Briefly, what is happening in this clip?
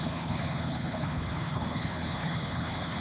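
Storch SL-2 ultralight aircraft's piston engine and propeller running as it taxis away.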